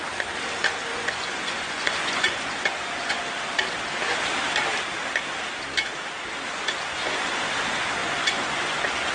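Chopped garlic sizzling in a little oil in a wok, being fried until golden. A steady sizzle runs throughout, dotted with the clicks and scrapes of a metal ladle stirring against the pan.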